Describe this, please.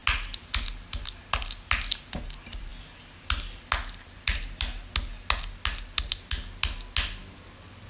Sound effects > Natural elements and explosions
Wet Slaps/Footsteps
A wet slapping sound. Made by smacking a bowl of water, but reminds me of hurried footsteps.